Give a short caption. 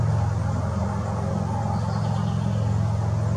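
Low, steady engine hum, growing louder and easing off a few times.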